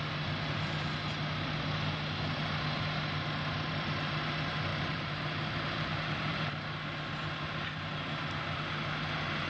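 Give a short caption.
Small narrow-gauge diesel field-railway locomotive running steadily as it hauls a long train of loaded peat wagons past.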